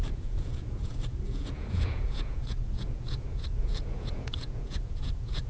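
A tail comb scratching along a dandruff-flaked scalp through short, tightly coiled hair in quick, short strokes, about three to four a second, growing denser in the second half. A slow, heavy breath can be heard about one and a half seconds in.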